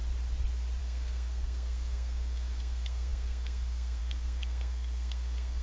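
Steady low electrical hum with a constant hiss, broken by a scattered series of faint, short ticks.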